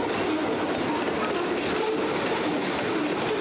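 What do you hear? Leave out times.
Hopper cars of a long ore pellet freight train rolling steadily past, a loud continuous rumble with the wheels clattering over the rails.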